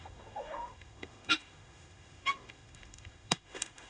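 Horse hoof trimmers snipping at a sow's overgrown claws, giving a few sharp clicks about a second apart.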